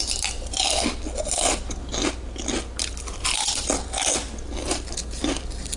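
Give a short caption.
A person biting and chewing crispy fried prawn crackers: clusters of sharp crunches with quieter chewing between them.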